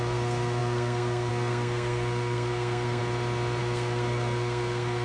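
Steady electrical hum: a low buzz with several fainter steady tones above it, unchanging throughout.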